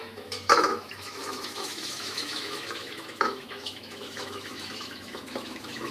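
Hot noodle-cooking water poured from a steel pot onto a perforated steel strainer plate, splashing and draining through the holes as the boiled noodles are tipped out. A few sharp knocks cut through the steady pouring, right at the start, about a second in and about three and a half seconds in.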